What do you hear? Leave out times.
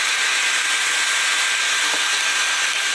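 Plunge-cut track saw running along its guide rail, cutting plywood, with a steady motor whine.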